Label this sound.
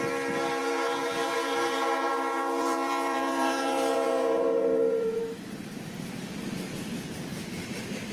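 freight train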